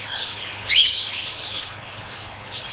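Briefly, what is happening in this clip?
Many caged parrots chattering and squawking.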